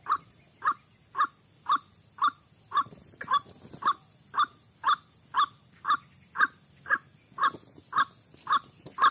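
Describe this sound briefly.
White-breasted waterhen calling.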